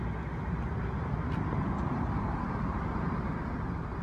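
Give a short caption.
Road traffic noise.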